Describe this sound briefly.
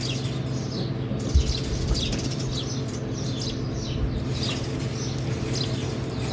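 Many small birds chirping busily and continuously over a steady low hum.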